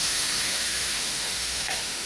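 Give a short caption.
Seasoned shrimp dropped into a hot wok with chopped vegetables, sizzling.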